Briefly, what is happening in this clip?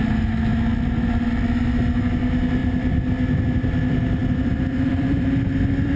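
Sport bike's engine heard onboard over wind rush at track speed.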